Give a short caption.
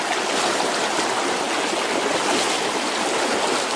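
Shallow rocky stream rippling and rushing.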